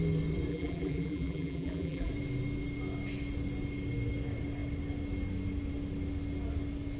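Steady electrical hum and running noise inside a Kawasaki Nippon Sharyo C751B MRT car, with a fainter pitched whine from the train's equipment fading out in the first second or two.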